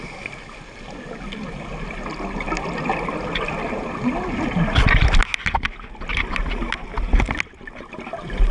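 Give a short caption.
Scuba diver breathing through a regulator underwater.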